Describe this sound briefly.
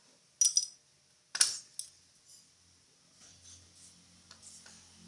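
Metal hand tools and steel parts clinking during an underchassis repair.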